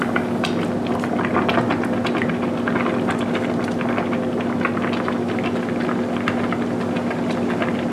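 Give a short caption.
Rice vermicelli boiling hard in a stainless steel pot of water: steady bubbling with many small scattered pops, over a steady low hum.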